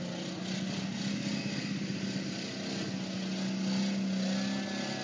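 Pickup truck engine running steadily as the truck drives through mud, swelling a little louder and higher about four seconds in.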